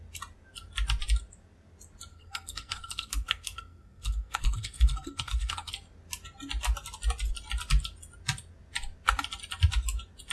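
Typing on a computer keyboard: quick, irregular runs of key clicks with short pauses between them.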